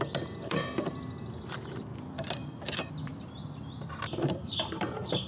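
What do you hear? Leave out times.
Metal hinge and leaf-support hardware being screwed onto a wooden table.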